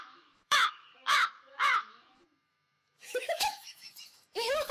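A crow cawing four times in quick succession, about two caws a second, stopping after about two seconds.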